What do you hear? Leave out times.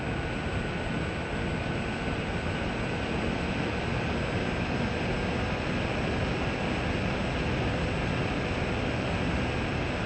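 Small multirotor drone's motors and propellers heard through its own onboard camera: a steady high whine over rushing wind noise. The pitch shifts slightly a couple of times.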